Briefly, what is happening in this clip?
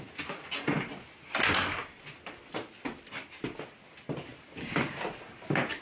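Handling sounds at a wooden table: scattered light knocks and rubbing as hands move over a woven mat.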